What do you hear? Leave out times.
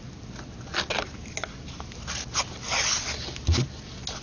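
Handling noises as a plastic fashion doll is steadied and propped up on a surface: scattered clicks, rustles and scrapes.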